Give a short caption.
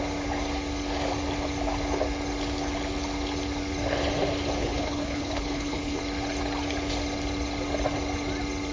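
A herd of African elephants drinking at a waterhole: faint, irregular splashing and sloshing of water, over a steady low hum.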